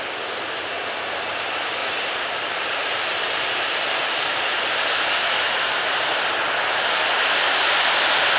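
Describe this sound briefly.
Boeing 737-800 airliner's CFM56 jet engines running at taxi power with a steady whine.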